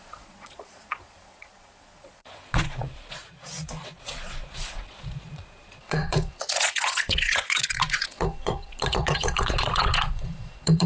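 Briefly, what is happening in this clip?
Kitchen preparation sounds in short bursts: a wire whisk beating eggs in a glass measuring cup, with rapid clicking and sloshing, among other utensil and liquid handling noises.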